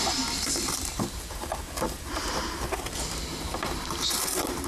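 A cat chewing on the edge of a cardboard box: irregular crunching bites and scraping of the cardboard, with a short rasping scrape about four and a half seconds in.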